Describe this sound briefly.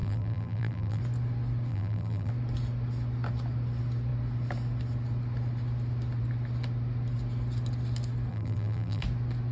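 Light clicks and taps from hands handling an opened MacBook Air M1 and its small parts, over a steady low hum.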